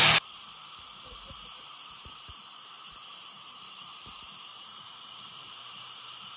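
Ultrasonic dental scaler running with its water spray hissing, cutting off abruptly under half a second in, after which only a faint hiss remains.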